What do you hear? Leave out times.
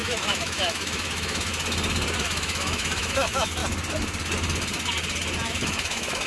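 A river boat's engine running steadily while under way, a constant low hum that does not change in pitch or level.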